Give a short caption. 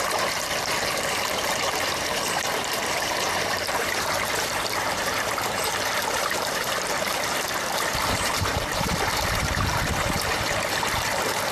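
A steady trickle of running water.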